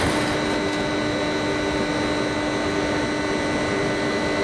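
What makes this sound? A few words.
train power car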